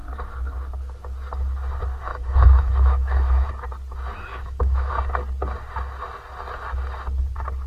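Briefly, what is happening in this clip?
Wind buffeting an action camera's microphone inside its housing: an uneven, muffled low rumble with scattered scraping and knocking sounds.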